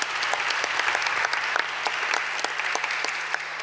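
An audience applauding: many hands clapping together, with some sharper individual claps standing out, easing off near the end.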